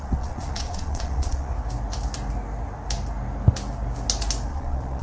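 Butter crackling and sizzling in a frying pan under a toasting sandwich: irregular sharp little pops over a low steady hum. One light knock about three and a half seconds in, as the plastic spatula comes off the pan.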